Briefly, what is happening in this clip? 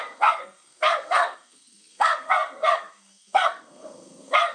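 Small dog barking at a toy in quick clusters of two or three sharp barks, with short pauses between.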